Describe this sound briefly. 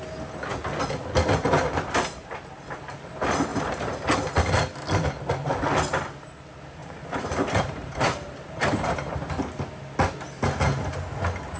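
Kobelco hydraulic excavator working rock.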